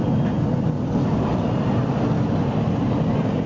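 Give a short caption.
A field of late model stock cars racing on the track, their V8 engines blending into one steady, continuous din with no single car standing out.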